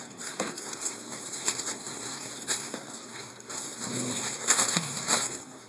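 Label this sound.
plastic bag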